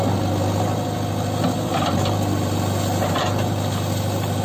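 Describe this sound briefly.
Diesel engine of a JCB 3DX backhoe loader running as its backhoe digs out palm stumps.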